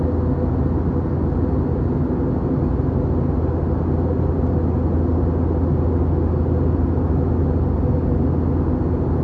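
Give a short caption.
Steady cabin noise inside an Airbus A321 airliner in flight: engine and airflow drone with a strong low hum and a few steady tones, unchanging throughout.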